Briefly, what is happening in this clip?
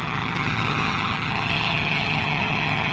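Kubota R1-551 rice combine harvester working a rice crop: its engine runs steadily under the dense noise of its cutting and threshing machinery. The sound grows slowly louder as the machine approaches.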